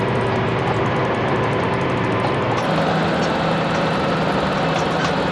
FX Tank Mix 1 Speeds-1234
mixture of mechanical sounds. motors clicks and squeaks.
inspired by military tank
motorized, machine, tank, mechanical, squeaky, rolling